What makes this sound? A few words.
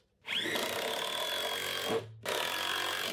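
cordless drill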